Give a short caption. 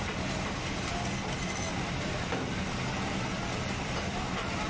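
Electric band saw (meat and bone saw) running with a steady low hum, its blade cutting through a whole tuna.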